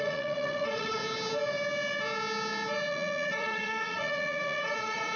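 Two-tone hi-lo emergency siren, alternating steadily between a higher and a lower note about every half second.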